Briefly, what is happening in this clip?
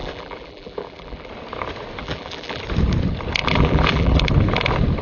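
Wind buffeting a helmet-mounted camera microphone in uneven gusts.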